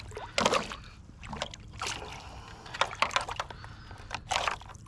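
A bluefish thrashing at the surface beside a kayak while held in a lip gripper: a run of irregular splashes and sloshing water.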